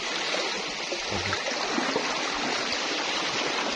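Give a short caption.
Shallow, fast-flowing rocky river rushing steadily over stones, with a few brief splashes.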